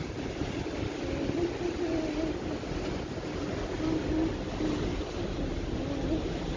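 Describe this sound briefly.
Wind buffeting the microphone on a ferry's open outer deck, over the steady rumble of the ship and the rush of water along its hull.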